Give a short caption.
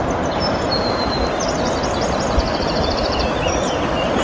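Steady rush of flowing river water.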